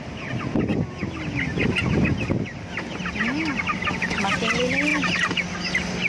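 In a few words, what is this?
animal calls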